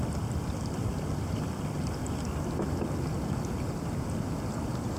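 Light rain shower on a calm river: a few scattered raindrops plinking, four of them in the middle stretch, over a steady low rumble of wind on the microphone.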